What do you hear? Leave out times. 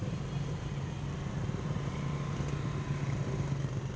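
Motorcycle engines running steadily as a group of motorcycles rides slowly through street traffic, heard from one of the moving bikes.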